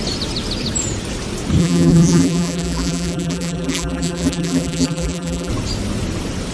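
Warthog grunting low over a steady low rumbling noise, with one louder grunt about one and a half seconds in.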